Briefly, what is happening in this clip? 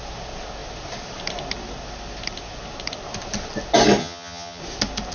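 Computer keyboard keystrokes and mouse clicks, scattered single taps rather than a steady run.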